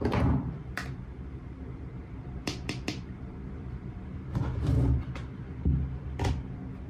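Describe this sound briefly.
Miniature toy kitchen pieces being handled and set down.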